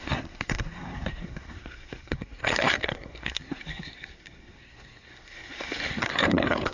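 Ocean water splashing and washing up close, in two loud surges: a short one about two and a half seconds in and a longer one around five and a half to six and a half seconds in. Scattered sharp knocks fall between them.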